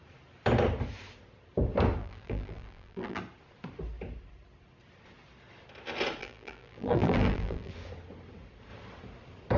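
Hard plastic interior trim panel being fitted into a Smart car's rear cargo area by hand: a series of short knocks and clunks, about seven in all, the loudest about six and a half seconds in.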